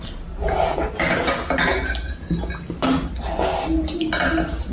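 Cutlery clinking against dishes during a meal: several sharp, irregular clinks with a brief ring after each.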